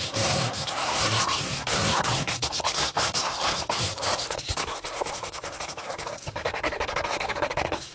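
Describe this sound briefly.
Marker drawing on paper: the tip scratching across the sheet in a continuous run of strokes, broken by many short pauses where it lifts off.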